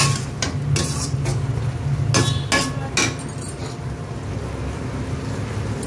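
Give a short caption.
Metal spatula scraping and clinking against a stainless steel pan as it stirs thick beetroot halwa cooking down in its final stage, over a low steady hum.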